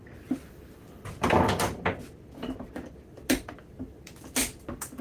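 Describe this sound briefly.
Handling noises at a cobbler's bench as a leather boot and its removed leather heel stack are moved about: scattered sharp knocks and clicks.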